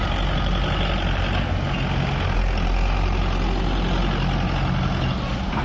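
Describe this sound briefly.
Mahindra 575 tractor's diesel engine running steadily under heavy load as it pulls a trailer piled high with sugarcane, with tyre and road noise.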